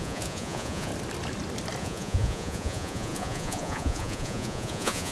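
Water pouring in a stream from a kettle spout into a cast-iron Dutch oven, a steady splashing rush, with a dull thump about two and a half seconds in and scattered light crackles.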